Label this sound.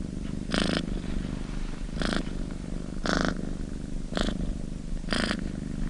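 cat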